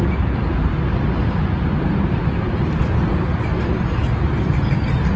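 Gusty wind buffeting the microphone: a steady, fluttering low rumble.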